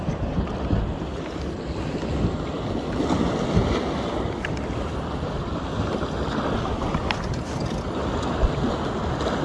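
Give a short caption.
Water lapping and splashing against a kayak hull, with wind buffeting the microphone, and a few scattered small knocks.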